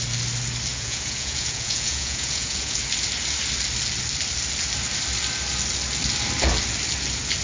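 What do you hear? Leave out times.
Heavy rain pouring steadily onto pavement, a constant hiss.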